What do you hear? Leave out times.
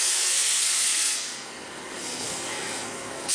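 Compressed-air paint spray gun hissing steadily as it sprays paint onto a car panel.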